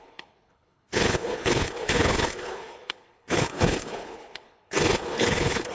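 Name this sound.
impact wrench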